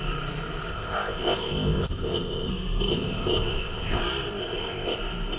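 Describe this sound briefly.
Yamaha YZ250 two-stroke motocross bike engine running at idle, a steady low rumble, with muffled voices over it.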